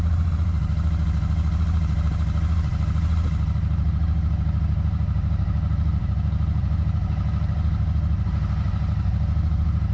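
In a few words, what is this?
motorcycle engine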